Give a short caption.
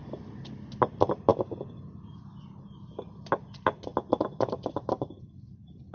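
Stone roller of an ammi knocking down on pieces of ginger and garlic and grinding them dry against the flat grinding stone.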